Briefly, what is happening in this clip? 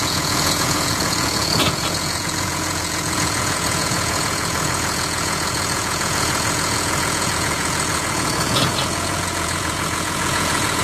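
Caterpillar D7R crawler dozer's diesel engine running steadily as the machine crawls slowly forward to load onto a lowbed trailer, with three faint knocks spread through.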